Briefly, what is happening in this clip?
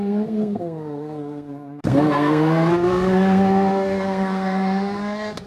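Volkswagen Polo 1600cc rally car engine at high revs, its note climbing and dropping sharply again and again with throttle and gear changes. The sound is edited from several clips that cut abruptly one to the next.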